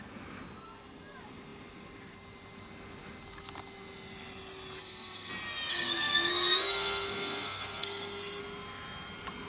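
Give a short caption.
Electric motor and propeller of an 800 mm Hawker Tempest foam RC warbird whining in flight.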